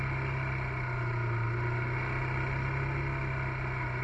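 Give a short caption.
ATV engine running steadily while riding, its pitch dipping briefly a few times before picking back up.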